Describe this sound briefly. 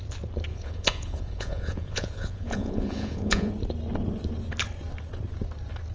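Close-miked mouth sounds of a person biting and chewing a mouthful of dhokla: many short wet clicks and smacks, irregularly spaced.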